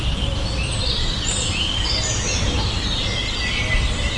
Via S. Francesco, Serra De Conti AN, Italia - giardini museo arti monastiche
Ambience with different birds, water dripping, some traffic from distance.
(xy: Sony PCM-D100)